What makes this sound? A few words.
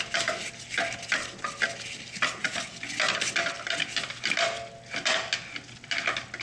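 hand tools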